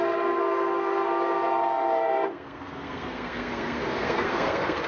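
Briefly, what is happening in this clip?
A train's air horn sounding the grade-crossing pattern: two long blasts, a short one and a final long one.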